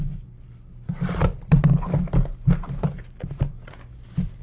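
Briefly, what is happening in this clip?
Foil trading-card pack wrappers crinkling and tearing open, with cards and small boxes handled and knocked on a tabletop in irregular bursts.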